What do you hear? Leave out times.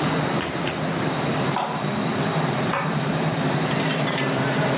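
Thin-sliced steak and onions sizzling on a flat-top griddle, with a metal spatula scraping across the griddle a few times and sharp clicks of metal tongs.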